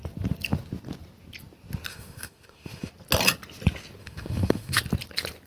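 Chewing close to the microphone: scattered soft crunches and mouth clicks as food is eaten.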